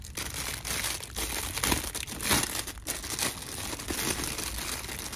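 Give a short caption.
Clear plastic bag wrapped around a rifle scope crinkling and rustling as it is handled and opened, with many sharp crackles.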